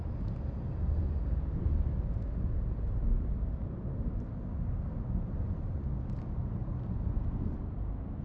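Steady low outdoor rumble of distant road traffic, with a few faint light ticks over it.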